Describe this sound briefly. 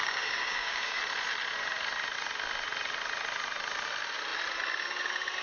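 Electric sliding compound mitre saw running and cutting through a whole pack of wooden boards in one long cut.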